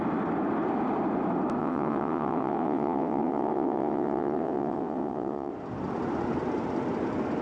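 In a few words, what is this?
jet engine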